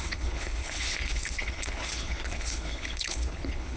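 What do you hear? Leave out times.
Close-miked biting and chewing of cheesy bread.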